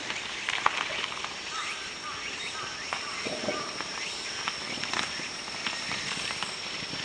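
Outdoor park ambience: a steady high-pitched insect trill held throughout, with scattered short chirps and faint ticks over it.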